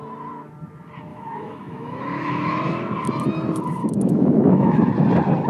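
A drift car's engine revving hard on the track, its pitch rising and falling, with tyres skidding and squealing. It grows louder for a few seconds as the car comes closer, then drops away sharply near the end.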